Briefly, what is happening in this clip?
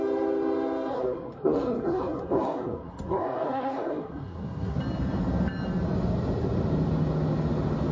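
Norfolk Southern diesel freight locomotive sounding its multi-note air horn for a grade crossing: a long blast.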